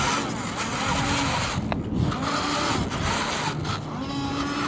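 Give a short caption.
Small electric motors of a radio-controlled model wheel loader whining, rising and falling in pitch as it reverses and drives, with gravel and dirt scraping and crunching.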